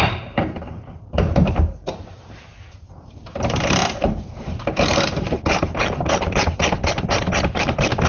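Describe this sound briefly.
Workshop knocks, clanks and footsteps on a concrete floor.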